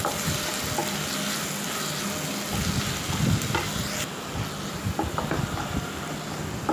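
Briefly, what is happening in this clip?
Onion, tomato and capsicum sizzling in oil in a kadai as a wooden spatula stirs them, with scattered scrapes and taps of the spatula against the pan.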